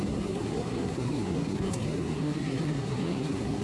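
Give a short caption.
Boeing 747-400 cabin noise during the takeoff roll: the four jet engines at takeoff power and the rumble of the wheels on the runway, heard as a loud, steady low rumble.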